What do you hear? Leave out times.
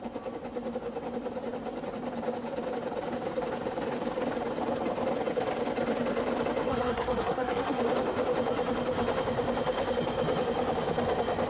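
Narrow-gauge steam train passing.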